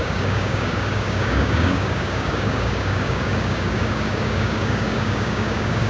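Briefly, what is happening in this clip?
Steady rushing outdoor noise with the low steady hum of a coach's engine as it crawls across a wooden plank bridge.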